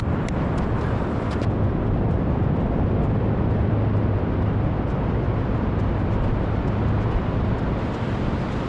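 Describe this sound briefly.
Steady wind and surf noise on an open beach, with a low rumble.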